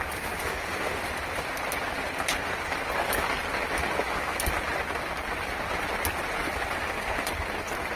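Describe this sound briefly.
Steady rain with scattered sharp drops striking a hard surface.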